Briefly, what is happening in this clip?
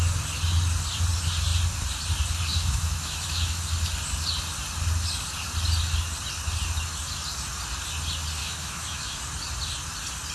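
Outdoor ambience: many short, high chirps from small birds throughout, over a steady hiss.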